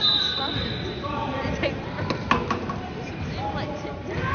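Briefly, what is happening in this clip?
Basketball game sounds in a gym: a ball bouncing on the hardwood court among players' and spectators' voices, with the echo of a large hall.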